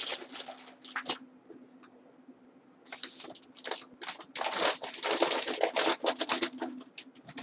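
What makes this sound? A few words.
plastic bag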